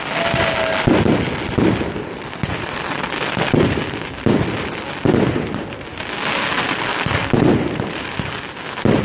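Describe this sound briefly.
Aerial fireworks display.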